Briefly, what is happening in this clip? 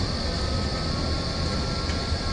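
Drive machinery of a retractable stadium roof running, its wheeled carriage rolling along the steel roof rail. It makes a steady rumble under a constant high-pitched hiss.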